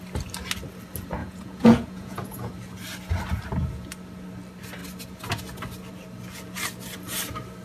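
A dog scrabbling and pawing at bedsheets in play: soft rustling and rubbing of the fabric with scattered small clicks and one sharper thump about one and a half seconds in. A faint steady hum underlies it.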